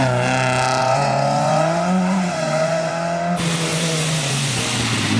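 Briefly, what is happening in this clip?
Rally cars, among them BMW E30 coupés, driven hard one after another, engines revving up and dropping back over and over through gear changes, with tyre noise as they slide through the corners. The sound changes abruptly a few times as one car gives way to the next.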